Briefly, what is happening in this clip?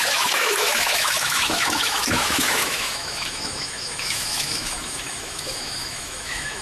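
Hands splashing and sloshing in shallow pond water.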